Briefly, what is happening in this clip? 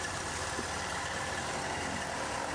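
Xenon autogyro's engine and pusher propeller running steadily as the floatplane taxis on the water, with splashing from the floats.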